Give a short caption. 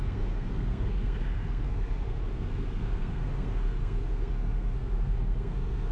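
Car driving on the road, heard from inside the cabin: a steady low rumble of engine and road noise.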